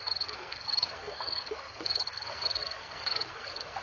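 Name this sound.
chirping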